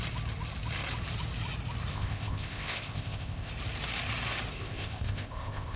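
Machete slicing through dry palm-leaf thatch: a few short, crisp rustling cuts, over a steady low rumble.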